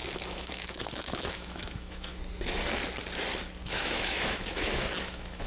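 Plastic packing, a clear plastic bag and bubble wrap, crinkling and rustling as a wrapped telescope tube is lifted and handled. It comes in irregular bursts, the loudest about four and a half seconds in.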